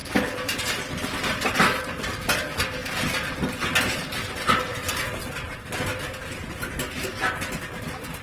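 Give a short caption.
Bullock carts passing close by: bullocks' hooves clopping on the road and the carts' wooden spoked wheels and frames knocking and rattling, in irregular sharp knocks.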